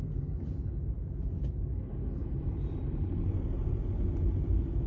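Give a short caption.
Steady low rumble of a car's engine and road noise heard from inside the cabin while driving.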